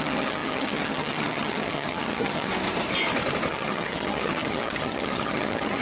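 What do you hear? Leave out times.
Tractor's diesel engine running with a fast, steady clatter while it drives down a rough mountain track, with a few sharp knocks and rattles from the jolting.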